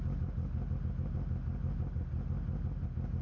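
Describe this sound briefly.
Mitsubishi Lancer Evolution VIII's turbocharged four-cylinder running loud on E85, just after a cold start.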